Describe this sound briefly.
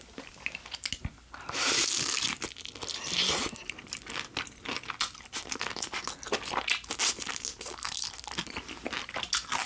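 Close-miked crunching and chewing of butter-grilled dohwa shrimp heads and shells.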